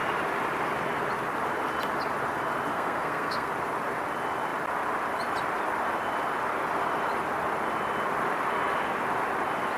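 Steady outdoor background noise, with a faint high tone pulsing about once a second and a few faint high chirps.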